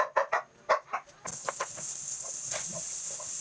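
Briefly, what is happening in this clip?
Chef's knife chopping a red onion on a plastic cutting board.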